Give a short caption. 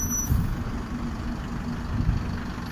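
Long-distance passenger train pulling out.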